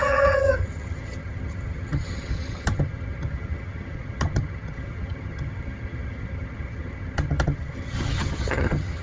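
Scattered clicks and taps on a computer keyboard and mouse, single clicks spaced a second or more apart.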